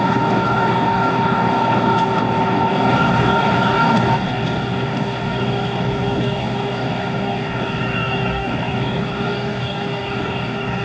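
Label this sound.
pruning machine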